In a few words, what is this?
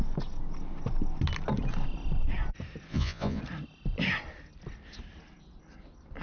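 fish splash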